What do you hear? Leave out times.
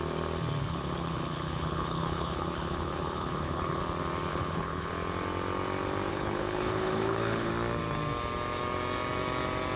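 Motorcycle engines running hard at speed: the homemade wooden-frame motorcycle on its top-speed run and the following scooter, with road and wind noise.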